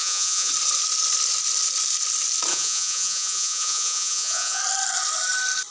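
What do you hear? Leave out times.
Whole spices frying in oil in an aluminium pressure cooker, with a few knocks of a spoon against the pot.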